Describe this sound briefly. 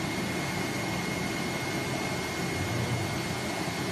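AOKE DCH flatbed CNC knife-cutting plotter running while it whole-cuts 2 mm board: a steady machine noise with a constant high-pitched whine and a low rumble that swells now and then as the head moves.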